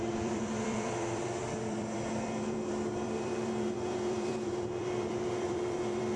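River ferry's engine running steadily under way, a constant drone with a couple of steady pitches, under a steady rush of wind and water.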